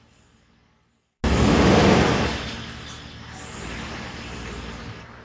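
Road traffic noise that cuts in suddenly after a brief dropout, loud at first and then settling to a steadier, lower din.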